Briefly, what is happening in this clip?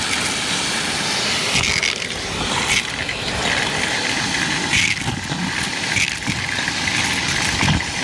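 Shark vacuum running while its crevice tool sucks up small hard debris, which rattles and clicks irregularly as it is pulled into the tool.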